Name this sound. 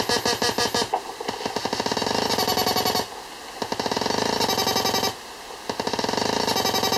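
noise box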